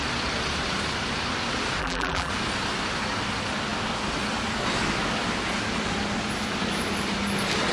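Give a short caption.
City street ambience.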